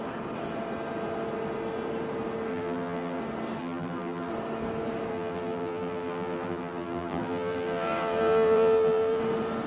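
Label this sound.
forging press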